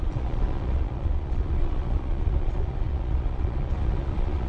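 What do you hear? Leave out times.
Steady low rumble of a car driving at highway speed: tyre, road and engine noise heard from inside the cabin.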